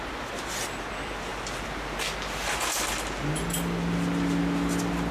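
A few light clicks and knocks from handling small parts and tools, the loudest about three seconds in, then a steady low machine hum that starts a little after halfway.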